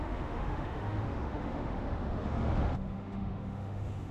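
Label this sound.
car traffic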